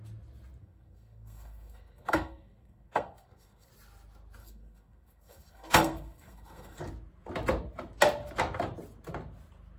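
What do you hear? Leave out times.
Irregular clinks and knocks of hand tools and metal engine parts being handled during cylinder-head disassembly, with a few louder knocks scattered through.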